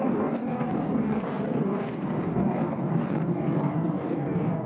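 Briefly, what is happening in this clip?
A Sukhoi fighter jet's engines running loud as it flies a display overhead.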